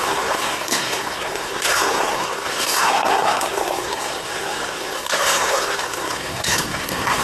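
Metal ladle stirring a thick vegetable and fish curry in a large cooking pot, knocking and scraping against the pot with a sharp clink every second or so, over a faint simmering sizzle.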